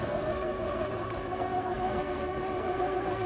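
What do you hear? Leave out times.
Electric 1/10-scale RC racing boats running at full speed, their motors giving a high whine whose pitch wavers.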